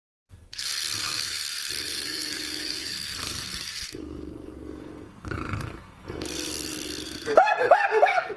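Remote-control toy beetle buzzing with a rattling whir, in two spells with a quieter stretch between. Near the end comes a fast run of short, high, rising-and-falling cries.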